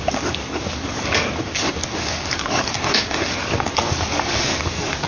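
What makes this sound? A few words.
dog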